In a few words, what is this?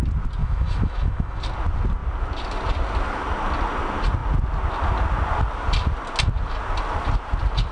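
wind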